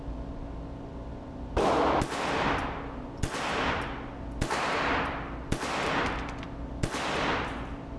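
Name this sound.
rifle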